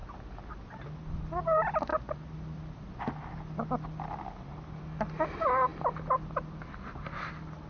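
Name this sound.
chicken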